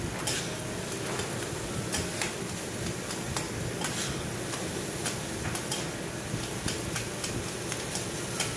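Two metal spatulas clacking and scraping on a steel teppanyaki griddle as fried rice is chopped and turned, in sharp irregular knocks a few per second over a steady sizzle.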